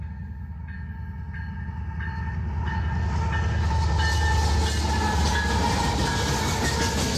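Union Pacific diesel locomotives at the head of a coal train, approaching and passing close by. A deep engine rumble grows louder as the locomotives go by, with a steady whine above it, and wheel and rail noise rises over the last few seconds.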